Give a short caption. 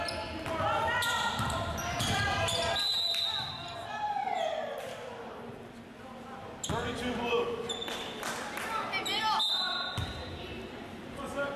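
Indoor basketball game: a basketball bouncing on a hardwood gym floor amid overlapping voices of players and spectators, echoing in the large hall.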